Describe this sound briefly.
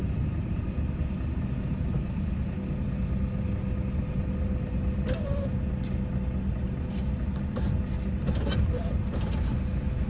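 Diesel engine of a Mercedes-Benz Actros concrete mixer truck, heard from inside the cab while driving through city streets: a steady low drone.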